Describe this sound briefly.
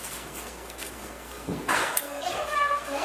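Young children's voices chattering in a classroom.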